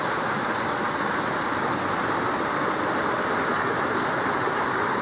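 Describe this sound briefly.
Water falling and splashing steadily down a rock face: a small waterfall.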